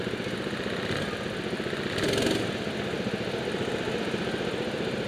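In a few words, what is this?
go-kart engine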